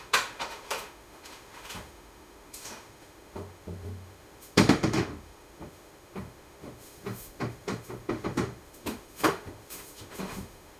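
Knocks and a scraping thud as a plastic laundry basket is moved and set down, the thud about four and a half seconds in being the loudest, then a run of light knocks and rattles as a rolled-up woven mat is handled and stood in the basket.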